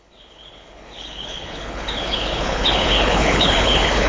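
Birds chirping in short repeated calls over a steady rushing hiss of outdoor ambience, fading in from silence about a second in and slowly growing louder.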